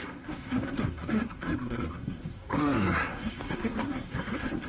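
A man grunts and breathes out hard with effort about three seconds in, straining to pull a tight, O-ring-sealed shower valve cartridge out by hand. Faint handling knocks and rubbing fill the rest.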